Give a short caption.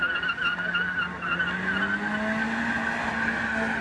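A car held at high revs with its spinning tyres squealing steadily in a burnout or drift.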